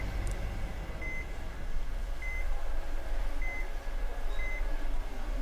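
Hospital patient monitor beeping: a short high beep repeating evenly a little over a second apart, over a steady low hum.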